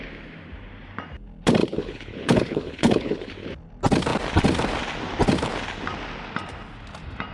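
Bolt-action precision rifle firing a string of shots in fairly quick succession, each crack trailing off in a long rolling echo.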